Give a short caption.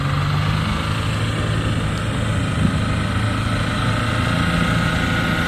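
Vehicle engine running steadily at low speed over a broad rumble.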